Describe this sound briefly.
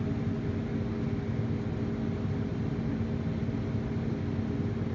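A vehicle engine running at a steady speed, a constant hum whose pitch does not change.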